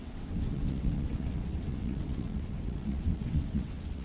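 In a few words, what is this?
thunderstorm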